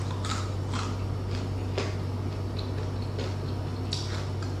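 Crunching as a mouthful of crispy pata (deep-fried pork leg with crackling skin) is chewed: irregular short crisp crackles, about two a second, over a steady low hum.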